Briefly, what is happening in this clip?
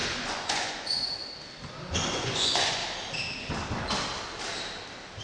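Squash rally.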